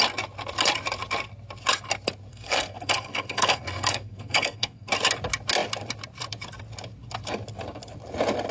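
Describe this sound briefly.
Plastic toy garbage trucks clicking and rattling as they are worked by hand.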